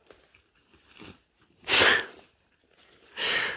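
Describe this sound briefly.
Footsteps crunching and rustling through dry fallen branches and forest undergrowth, in separate irregular bursts.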